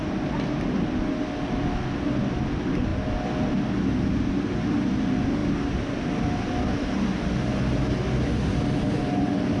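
Steady low rumble of outdoor city noise, loud enough that the walker calls it noisy, with a faint hum coming and going over it.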